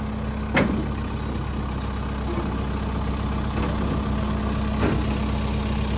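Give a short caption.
Kubota tractor's diesel engine running steadily while its front-end loader handles heavy sawmill parts.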